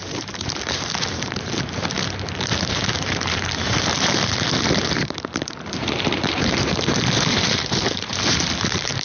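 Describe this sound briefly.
A flock of feral pigeons feeding on bait, with a constant crackling rustle and repeated loud flurries of wing-flapping as birds take off and land.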